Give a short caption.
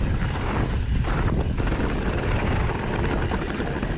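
Commencal Supreme DH29 downhill mountain bike being ridden, heard from a GoPro on the bike.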